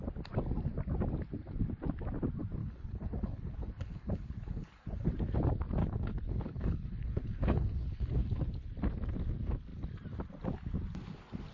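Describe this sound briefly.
Wind buffeting the camera's microphone in a loud, gusty low rumble.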